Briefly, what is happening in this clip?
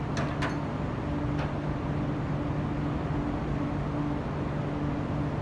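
Steady steelworks machinery hum with a low drone whose upper note pulses on and off.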